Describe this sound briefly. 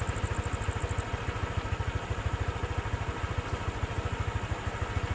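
Motorcycle engine idling steadily, a fast even low pulse with no revving.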